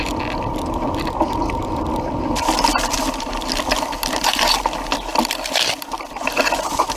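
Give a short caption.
Mountain bike riding over a dry dirt trail, heard from a camera on the bike: a steady rumble of tyres and wind on the microphone, with frequent sharp knocks and rattles as the bike goes over bumps.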